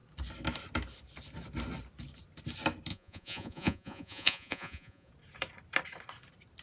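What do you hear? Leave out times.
A sheet of A4 paper being folded by hand into a paper airplane: faint, irregular rustling and crinkling, with short sharper swipes as fingers press and run along the creases against a wooden tabletop.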